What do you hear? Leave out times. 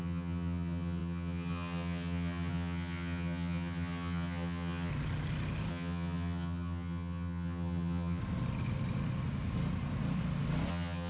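ATV engines running steadily on a muddy trail, with other quads revving past.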